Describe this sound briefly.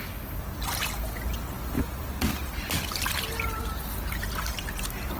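Pool water trickling and lapping as hands move through it in an inflatable above-ground pool.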